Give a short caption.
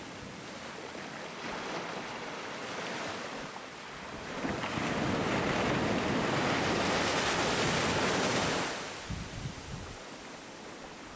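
Sea waves surging and breaking on a shore.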